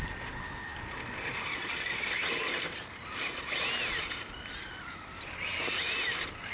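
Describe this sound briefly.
RC rock crawler's electric motor and gearbox whining as it climbs a rock.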